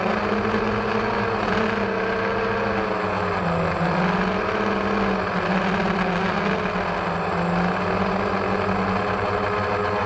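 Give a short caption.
Drone motors and propellers humming, as heard from the GoPro on the aircraft.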